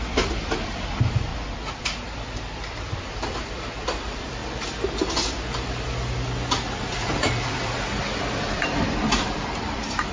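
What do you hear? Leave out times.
Metal chopsticks and utensils clinking against a metal plate and a cast-iron pot while food is served.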